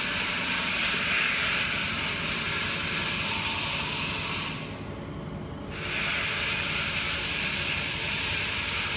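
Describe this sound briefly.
Steady workshop machinery noise: an even hiss over a low machine hum.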